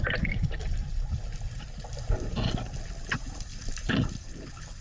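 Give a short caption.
Underwater sound picked up by a diving camera: a steady low rush of water with scattered clicks and knocks from a spearfisher's movements and gear.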